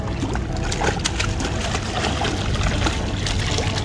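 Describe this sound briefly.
A hooked bluefish thrashing and splashing at the surface, with irregular splashes and water sloshing against rocks over a steady low rumble.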